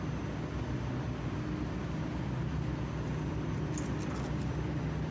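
Steady low hum and rumble of a large warehouse store's background noise, as of air handling and rolling carts. A short cluster of light clicks comes about three and a half seconds in.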